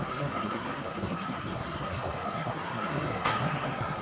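A marker drawing a line on a whiteboard, faint under a steady hiss, with a small tap about three and a half seconds in.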